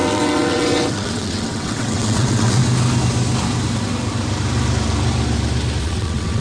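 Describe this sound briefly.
BNSF diesel freight locomotive passing close by.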